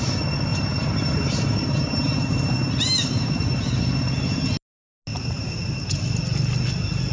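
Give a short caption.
Steady low rumble with a constant high-pitched whine.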